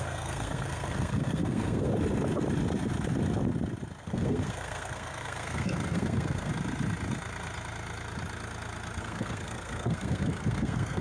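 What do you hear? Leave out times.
Powertrac Euro 50 tractor's three-cylinder diesel engine running steadily under load as it pulls a tine cultivator through dry soil.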